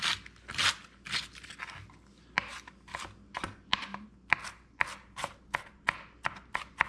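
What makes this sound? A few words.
knife chopping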